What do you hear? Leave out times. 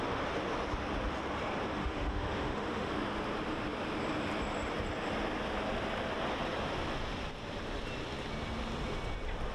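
Fire-service aerial ladder truck's diesel engine pulling away.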